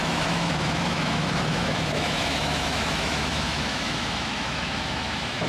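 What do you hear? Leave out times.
Fireworks display: a dense, continuous rumble and crackle from a rapid barrage of shells and ground fountains.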